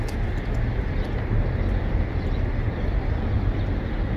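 Outdoor background: a steady low rumble with a faint even hiss above it and a few faint ticks.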